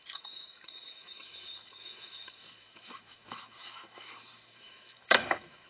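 Knife and carving fork slicing smoked pork shoulder on a wooden cutting board, with faint scrapes and clicks. About five seconds in, something is dropped onto the board with a short, loud knock.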